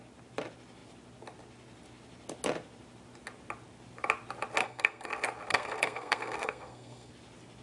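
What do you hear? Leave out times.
Plastic spinning-ball toy on a baby walker's tray, clicking and rattling as a baby spins it by hand.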